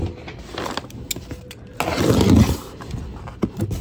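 Cardboard shipping case being handled and its packing tape cut open with a box cutter: scattered scrapes and taps, with a louder tearing, rustling scrape about two seconds in.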